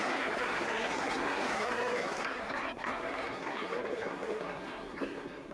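Audience applauding after a speech. The clapping is loudest at first and slowly dies down over several seconds.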